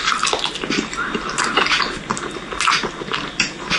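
A person biting into and chewing a grilled sausage, heard as faint, irregular mouth clicks and smacks.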